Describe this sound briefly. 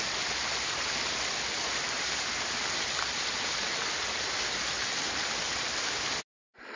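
Many jets of a dancing water fountain spraying and splashing back into the pool, a steady rush of falling water.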